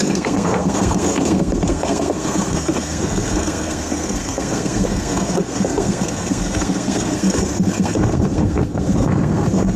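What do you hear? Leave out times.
Steel runners of a DN ice yacht rumbling and hissing over hard, smooth lake ice as the boat sails at speed, heard from on board. The sound is loud and steady, swelling and easing a little.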